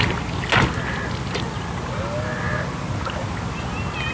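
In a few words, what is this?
water splash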